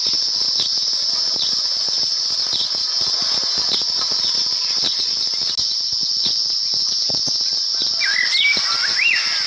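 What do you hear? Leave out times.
Steady, high-pitched insect drone like crickets running throughout.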